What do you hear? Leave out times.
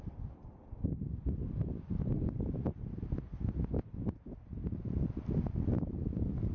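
Wind buffeting the camera's microphone: loud, irregular low rumbling gusts with sharp pops.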